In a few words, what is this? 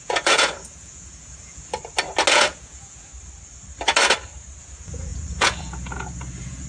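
coins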